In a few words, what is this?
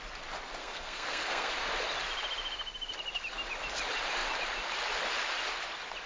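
sea waves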